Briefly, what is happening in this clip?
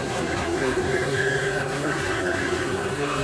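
V8-swapped BMW E28 drifting: the engine is held at high revs and rises and falls with the throttle, over the constant squeal of sliding tyres. Several times the revs drop off briefly and climb again.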